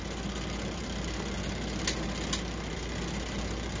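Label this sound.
background rumble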